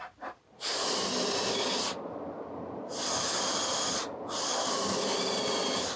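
Two short clicks, then a cordless drill-driver running in three spurts of one to two seconds each as it bores into plywood, with a high whine over the cutting noise.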